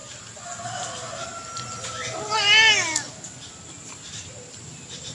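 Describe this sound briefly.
A cat meowing.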